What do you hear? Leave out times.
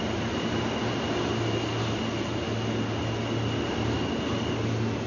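Alstom-built R160A subway train pulling out of the station, its cars rolling past with a loud steady rumble.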